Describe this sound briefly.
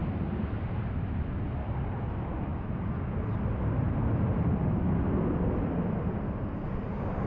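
Formation of six F-16 Fighting Falcon jets flying past.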